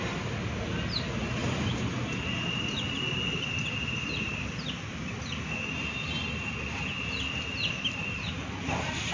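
Young chicks peeping: scattered short cheeps, each falling in pitch. Behind them a steady high tone sounds twice, a couple of seconds each time.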